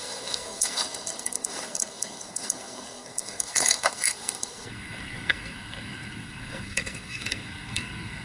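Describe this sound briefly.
Small clicks and metallic clinks of a screwdriver and small metal parts being handled while a circuit-board stack is taken apart.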